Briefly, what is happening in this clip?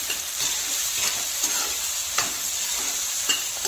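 Food frying in hot oil in a pan.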